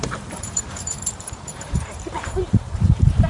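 Running footfalls of a dog and its handler on grass, with a few short faint voice calls. Low thuds grow louder over the last second.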